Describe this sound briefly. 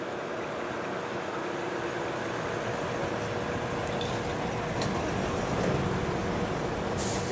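Decorated heavy truck's diesel engine running as the truck rolls slowly past, growing louder as it nears.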